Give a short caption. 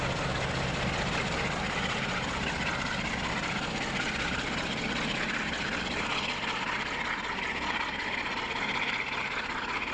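A train of coaches running past and away, wheels clattering, with the steady hum of a diesel engine that sounds like a class 37 locomotive (English Electric V12) on the rear.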